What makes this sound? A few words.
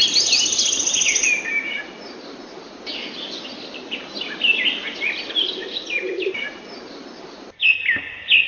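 bird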